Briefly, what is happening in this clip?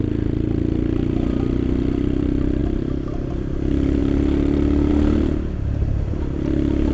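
Yamaha Scorpio's single-cylinder engine running under way, heard from the rider's seat.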